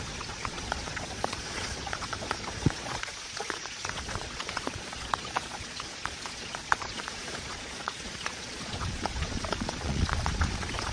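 Steady rain falling on water: a soft hiss studded with many small, separate drop ticks, with a faint low rumble swelling near the end.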